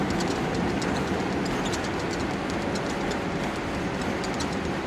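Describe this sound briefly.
Cabin noise of a Boeing 787-8 landing, with its Rolls-Royce engines.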